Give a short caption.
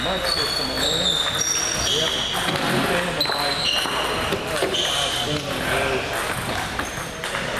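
Table tennis balls being struck and bouncing off paddles and tables, a run of short, high, hollow clicks from rallies on several tables, with people talking in the background.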